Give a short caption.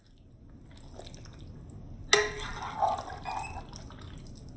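Metal spoon mixing chopped avocado, tomato, onion and coriander in a bowl: soft wet squelching and stirring, with a few sharp clinks of the spoon against the bowl.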